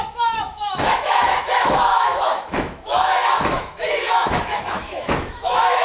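A kapa haka group performing a haka: many voices chanting and shouting in unison, punctuated by sharp stamps and slaps about once a second.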